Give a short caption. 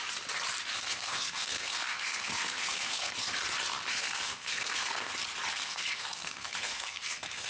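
Close-miked chewing of cardboard pizza box.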